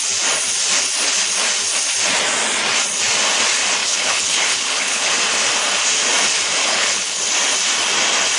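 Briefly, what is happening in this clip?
Oxyacetylene torch flame hissing steadily as it heats a copper pipe joint for brazing.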